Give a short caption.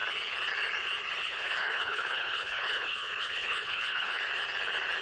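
A dense chorus of many frogs croaking at once, an unbroken, overlapping din of rapid calls at a steady level.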